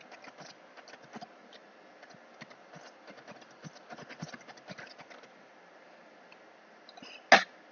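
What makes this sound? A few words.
keyboard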